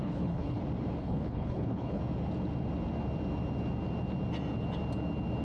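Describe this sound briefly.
Cabin noise of a Boeing 737-500 in its climb: a steady, deep rumble of the CFM56-3 turbofan engines and rushing air, with a thin high whine held throughout.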